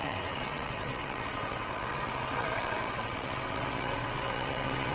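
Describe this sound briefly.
1967 Ski-Doo Olympique's single-cylinder two-stroke engine running under way.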